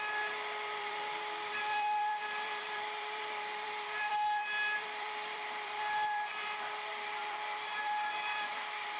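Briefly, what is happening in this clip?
CNC router spindle whining steadily as its bit carves relief into a wooden door panel, with a hiss of cutting.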